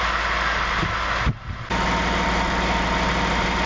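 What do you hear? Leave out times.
Fire engine's diesel engine idling steadily.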